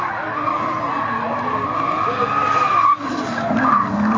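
Nissan Silvia drift car's engine revving up and down as it slides, with its rear tyres squealing continuously. The engine note drops sharply for a moment about three seconds in, then climbs again.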